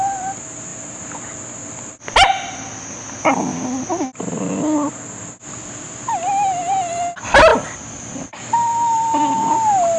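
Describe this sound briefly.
Italian greyhounds whining, howling and giving a few sharp, loud barks, in a string of short edited bits.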